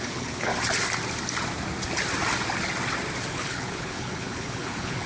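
Shallow floodwater splashing and sloshing in a few short bursts in the first couple of seconds as a storm drain is cleaned out, over a steady low rumble.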